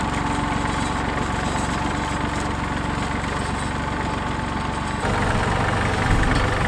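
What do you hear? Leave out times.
Tractor engine running steadily while it pulls a Ferguson plough cutting a shallow furrow through grassland.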